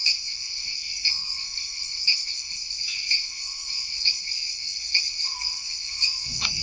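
Crickets chirping in a steady night-time ambience, with a stronger chirp about once a second. Near the end a low rumbling whoosh rises briefly, and a single high chime note begins.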